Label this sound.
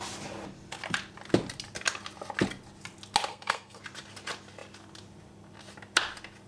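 food preparation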